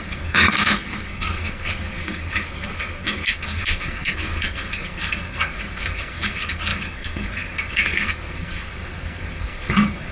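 Light metallic clicks and small rattles of hands handling wires and connectors inside an opened inverter's sheet-metal case, with a short louder scrape about half a second in.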